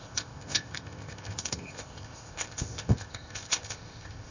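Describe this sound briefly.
Spark plug wires, boots and plastic wire loom clicking and rattling as hands work them among the engine's hoses, in many short sharp clicks, over a steady low hum.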